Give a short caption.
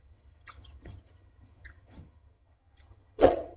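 A person chewing and biting fried chicken lollipop and noodles, close to the microphone: scattered small mouth clicks and smacks.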